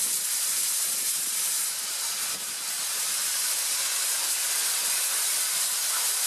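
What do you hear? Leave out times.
Steam locomotive hissing steadily as steam blows off.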